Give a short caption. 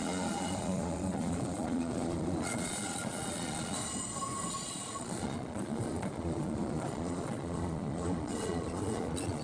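A train running past on the rails: a long run of wheel clicks over the rail joints.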